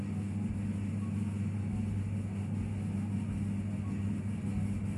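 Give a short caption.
Electric motor of a coconut-milk machine running steadily, its metal paddle churning through grated coconut, with a constant low hum.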